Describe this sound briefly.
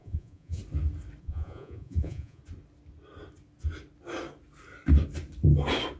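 A man breathing hard through a burpee, with sharp exhaled puffs, and thuds of hands and feet landing on a rubber floor mat.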